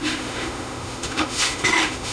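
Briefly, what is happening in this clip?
Hands rustling and rubbing fibre-fill batting as it is packed into a wooden bookshelf-speaker cabinet, with scattered clicks and knocks of the cabinet and its back panel being handled.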